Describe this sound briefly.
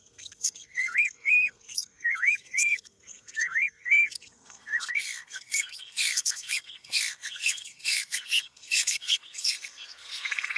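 Songbirds singing and calling in turn.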